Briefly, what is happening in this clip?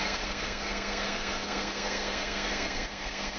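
Heavy-duty diesel truck engine running steadily with a constant low hum.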